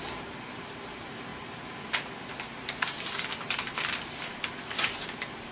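Brother MFC-J6925DW inkjet printer humming steadily through its initial ink-system preparation after the cartridges are installed. Several rustles and soft knocks from about two seconds in, as a plastic-wrapped ream of paper is picked up and handled.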